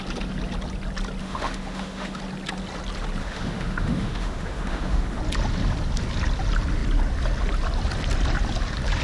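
Water rushing and splashing along the hull of a Hobie trimaran sailing kayak, with wind noise on the microphone and scattered small splashes. It grows louder from about three and a half seconds in.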